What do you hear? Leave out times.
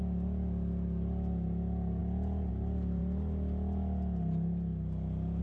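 Polaris RZR Turbo side-by-side's engine heard from inside the cab as it is driven over a rocky trail. The engine pitch rises and falls repeatedly as the throttle is worked on and off.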